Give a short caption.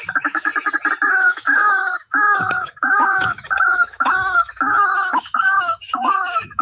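White-breasted waterhens calling.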